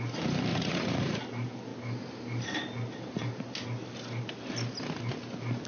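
Small caged finches giving a few short, soft chirps, with a brushing rustle about a second in and scattered light clicks. A faint low pulsing, about twice a second, runs underneath.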